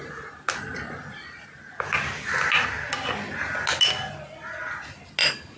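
Spoon clinking and scraping against bowls while salad is served: a run of sharp, irregular clicks with soft scraping between them, the loudest about four seconds in.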